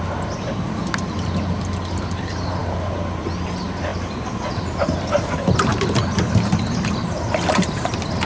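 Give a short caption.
Lagotto Romagnolo dogs moving about in hot-tub water, making irregular splashes and drips.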